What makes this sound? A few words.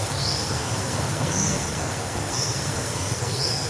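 animal chirp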